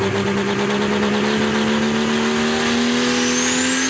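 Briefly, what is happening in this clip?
2001 Dodge Ram's Cummins inline-six turbodiesel at full throttle while pulling a weight sled.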